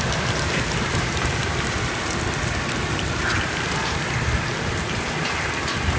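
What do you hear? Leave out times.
Steady heavy rain falling on wet pavement and street, an even hiss over a low rumble.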